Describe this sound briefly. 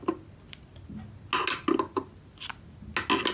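Plastic markers being set down into a clear acrylic pen organizer: a series of light plastic clicks and clatters in several short clusters as the pens knock against each other and the compartment walls.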